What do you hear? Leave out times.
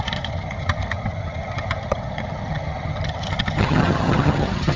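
Hurricane-force wind buffeting the microphone over a rough bay.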